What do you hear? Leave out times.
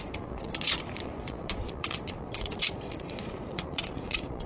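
Metal tent pole sections being pulled apart and folded up by hand, the segments clicking and clinking against each other in many short, irregular, sharp clicks.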